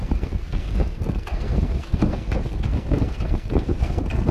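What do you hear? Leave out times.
Wind buffeting a GoPro action camera's microphone while a cross-country mountain bike is ridden at race pace on a gravel fire road, with a continual irregular rattle and clatter from the bike and tyres over the rough surface.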